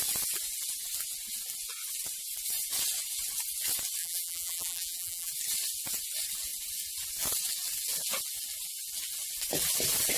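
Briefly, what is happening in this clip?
Sliced onion and garlic sizzling in coconut oil in a steel pan, stirred with a spatula that scrapes and taps the pan.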